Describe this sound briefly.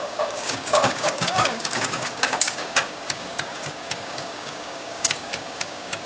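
Kitchen shears snipping into live spiny lobster shells, with irregular sharp clicks and the clatter of shells knocking on a stainless steel sink, over a faint steady hum.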